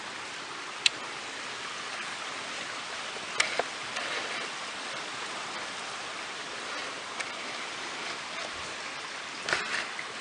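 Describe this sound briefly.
Steady rushing of a small forest creek, with a few scattered sharp clicks and ticks over it.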